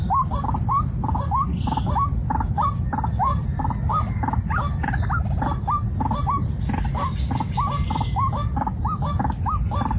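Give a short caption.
White-breasted waterhens calling.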